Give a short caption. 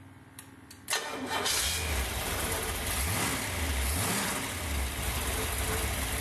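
Freshly built Pontiac 463 cubic inch V8 crate engine being test-started.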